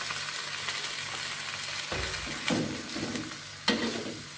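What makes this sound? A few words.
stir-frying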